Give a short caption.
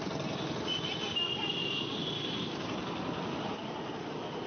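Steady rumble of riding a motorized two-wheeler through street traffic: engine, road and wind noise on the microphone. A thin high whistling tone comes and goes over it a few times.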